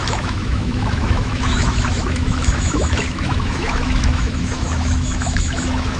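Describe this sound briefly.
Rain falling and spattering steadily around a jetty, with water lapping and dripping, over a steady low hum.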